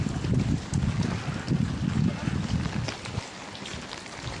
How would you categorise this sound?
Soundscapes > Nature